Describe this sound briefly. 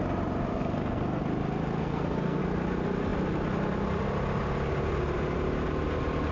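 Onboard sound of a racing kart's 200cc, 6.5 HP GX200-type single-cylinder four-stroke engine running hard at speed.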